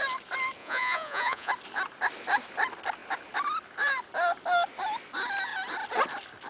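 Corgi puppies crying: a rapid run of short, high whines and yips, several a second and overlapping from more than one puppy, thinning out near the end.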